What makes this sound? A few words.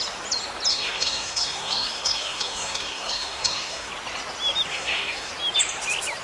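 songbird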